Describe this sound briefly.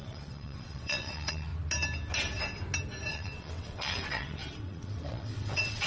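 Metal icing spatula clinking against metal as a cake is frosted: a string of irregular sharp clinks, each with a brief ring, over a steady low hum.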